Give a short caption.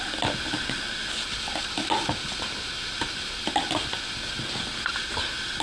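Scattered clacks and knocks of hard plastic rings as a golden retriever picks them up in her mouth and drops them onto a toy stacking post, over a steady faint hiss.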